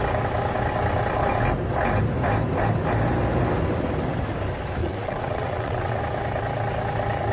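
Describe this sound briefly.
Mercedes-Benz 3031 tipper truck's diesel engine idling steadily.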